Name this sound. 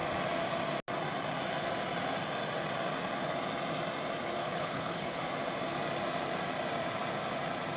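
gas torch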